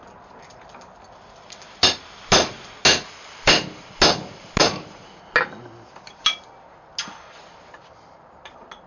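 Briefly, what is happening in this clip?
Hammer blows on a hot punch and slitting chisel being driven into red-hot leaf-spring steel on an anvil, punching the eye of an axe head.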